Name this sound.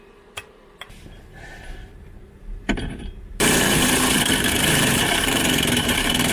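power drill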